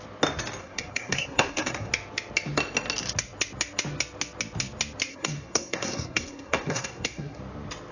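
Hobby side cutters (nippers) snipping plastic model-kit parts off the runner: a quick, irregular run of sharp clicks, several a second.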